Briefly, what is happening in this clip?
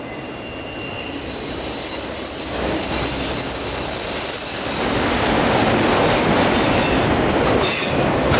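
Freight train of autorack cars rolling past on a curve: a steady rumble and clatter of steel wheels on rail, with high-pitched wheel-flange squeal that comes and goes as the wheels grind through the curve.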